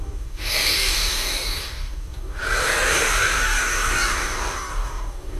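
A man's deep breath: an inhale lasting just over a second, a short pause, then a longer exhale that fades away.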